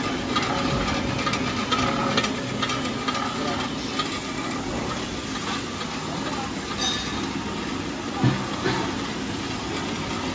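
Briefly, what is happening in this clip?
Small belt-driven screw oil expeller running steadily under load as it presses seed, a constant mechanical hum.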